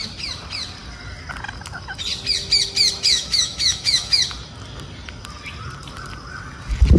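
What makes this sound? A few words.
parakeet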